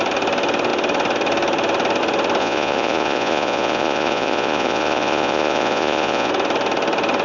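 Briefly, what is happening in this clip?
Film projector running under silent old home-movie footage: a steady mechanical whir and clatter with a constant hum.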